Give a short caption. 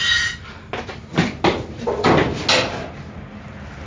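Cow being milked by hand, milk squirting into a steel pail in short, uneven spurts.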